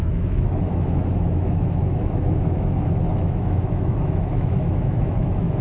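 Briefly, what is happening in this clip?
Inside the cabin of a Volvo XC40 D3 at motorway speed: a steady low drone of its 2.0-litre four-cylinder turbodiesel mixed with tyre and wind noise. It grows a little louder as the car accelerates from about 135 to 155 km/h.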